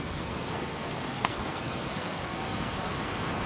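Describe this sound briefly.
Steady wash of ocean surf mixed with wind, with a few faint, brief clicks.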